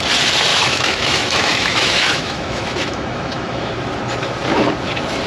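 Plastic parts bag crinkling and rustling as it is opened and handled by hand, for about three seconds, then quieter handling.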